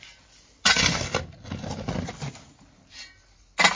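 Metal shovel scraping and scooping sand off a truck's metal bed, two strokes about three seconds apart, each a sudden gritty scrape.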